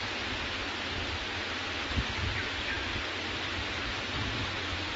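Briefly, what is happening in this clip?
Steady outdoor background hiss in the rice paddy.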